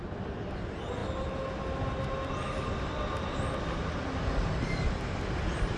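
Metro train running, with a steady rumble that grows a little louder and a thin whine that comes in about half a second in.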